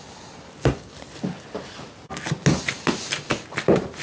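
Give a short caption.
Bread dough being worked and shaped by gloved hands on an oiled countertop.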